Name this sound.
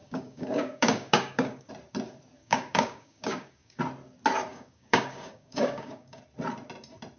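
spatula and pan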